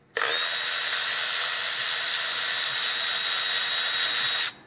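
Milwaukee M12 Fuel cordless electric ratchet running steadily for about four seconds, spinning out an ignition-coil hold-down bolt, then stopping abruptly. Two small clicks just before it starts.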